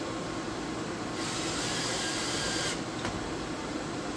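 Cordless drill spinning briefly for about a second and a half, hand-chamfering the edge of a hole in a metal part before tapping, with a faintly rising whir. A steady machine-shop hum runs underneath, and a single light click follows soon after the drill stops.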